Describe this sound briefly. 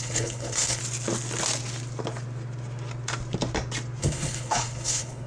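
Clear plastic shrink-wrap being slit and peeled off a cardboard trading-card box, crinkling and crackling in irregular bursts, with a few sharp handling clicks as the box is opened.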